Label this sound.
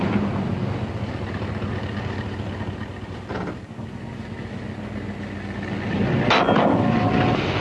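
truck engine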